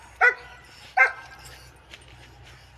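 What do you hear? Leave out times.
Long-coated German shepherd barking.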